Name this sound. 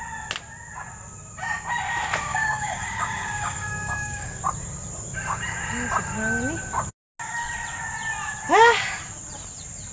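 rooster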